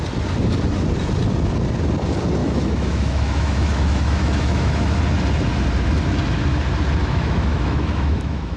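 GE wide-cab diesel-electric locomotive running light past at close range, its engine a steady deep rumble mixed with wheel and rail noise. It fades away over the last second or so as it moves off.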